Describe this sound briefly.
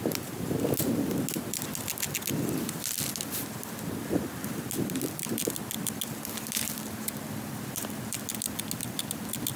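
Antler pressure flaker pushing small flakes off the edge of an agatized coral Clovis point held in a leather pad: a long series of sharp, irregular clicks as flakes pop off, with some softer scraping and rustling of the hands and pad in between.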